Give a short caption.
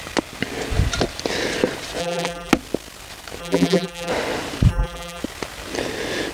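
Dry wood snapping and crackling: irregular sharp cracks and pops, some loud, over a steady crackle, as dry sticks are broken and fed to a campfire.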